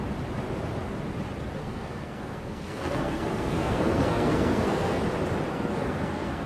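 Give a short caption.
Ocean surf washing onto a sandy beach, with wind.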